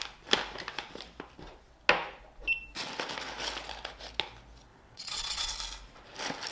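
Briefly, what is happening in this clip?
Paper coffee bag crinkling as it is handled and opened, with coffee beans clattering as they are scooped with a wooden spoon and tipped into a ceramic cup. Uneven rustles broken by a few sharp clicks.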